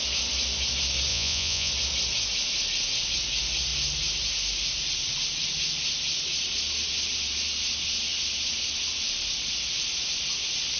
Dongyan, Sanxia Dist., New Taipei City - Cicada sound
Cicada, traffic sound, Zoom H2n MS+XY